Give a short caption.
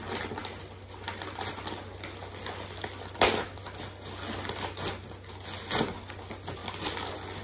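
Plastic poly mailer bag crinkling and rustling as it is handled and opened by hand, with many irregular crackles.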